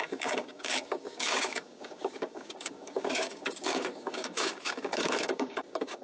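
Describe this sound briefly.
Metal clinking and clattering as scrap expansion-valve parts (copper tubing and brass valve bodies) are handled and worked apart with pliers and cutters on a wooden workbench.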